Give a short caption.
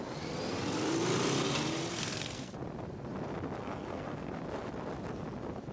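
Wind buffeting the microphone over a motorcycle engine running steadily at road speed.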